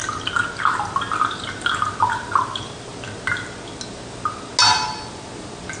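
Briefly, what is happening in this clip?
Tomato juice dripping from a small mesh sieve into a stainless steel canning funnel and glass mason jar, a quiet run of small plops.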